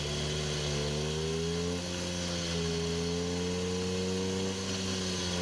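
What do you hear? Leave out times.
Motobécane N150 moped's AV7 two-stroke single-cylinder engine running steadily after an overhaul, on its correct carburettor; with the right carburettor it runs better.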